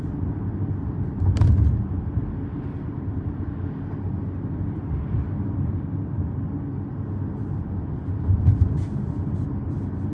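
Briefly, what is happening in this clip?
Car driving on the road: a steady low rumble of tyres and engine.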